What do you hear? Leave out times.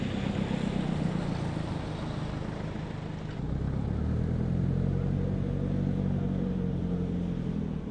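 A coach bus drives through floodwater covering the road.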